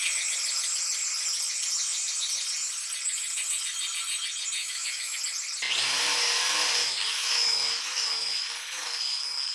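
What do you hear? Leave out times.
Angle grinder with an abrasive disc grinding a car-spring steel knife blade: a motor whine with a rasping hiss from the disc on the steel.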